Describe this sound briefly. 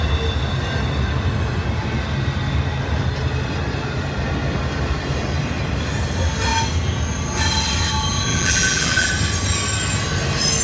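Double-stack intermodal freight cars rolling past with a steady low rumble and squealing wheels.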